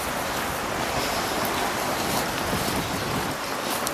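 Wind buffeting the camera microphone, a steady low rumble over outdoor noise.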